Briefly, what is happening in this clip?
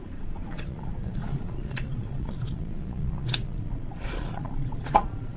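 Close-up eating sounds of a person eating rice and fish by hand: chewing with wet, squishy mouth noises, fingers working rice on a steel plate, and several sharp clicks.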